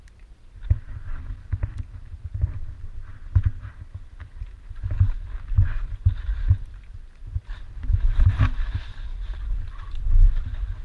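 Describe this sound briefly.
Skis sliding and scraping over spring snow during a downhill run, heard through a GoPro camera: a continuous low rumble full of knocks and jolts, with scraping hiss that swells on each turn.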